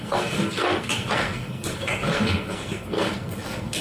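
Eating sounds as chicken curry and rice are eaten by hand: a string of short, soft, irregular noises of chewing and of fingers working the food on the plates.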